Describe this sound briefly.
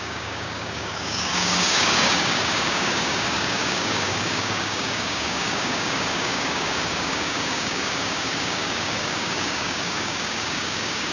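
D&S IQ Express automatic car wash working over a car: a steady rush of spray with a low hum under it.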